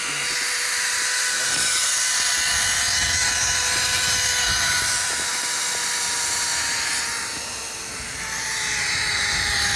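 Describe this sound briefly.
ATV engine running at a steady speed with a constant whine, with high hiss above it.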